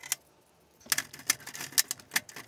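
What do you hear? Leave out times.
Rapid, irregular clicking and rattling of small metal hand tools and parts: fan leads being clamped into the alligator clips of a helping-hands stand to prepare them for soldering.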